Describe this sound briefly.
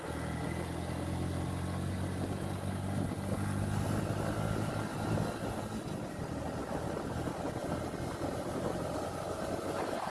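Motorcycle engine running while riding along a road.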